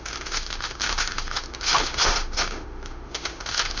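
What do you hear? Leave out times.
Hands opening trading card packaging, with irregular ripping of a cardboard box and crinkling of foil card packs being handled and torn.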